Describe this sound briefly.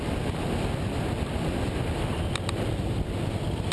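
Wind rushing over the microphone of a camera on a moving motorcycle, mixed with engine and tyre noise on the road, easing for a moment a few times.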